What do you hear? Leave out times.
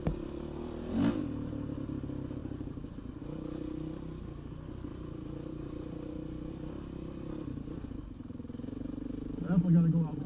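Dirt bike engine running while riding a rough trail, its pitch rising and falling with the throttle.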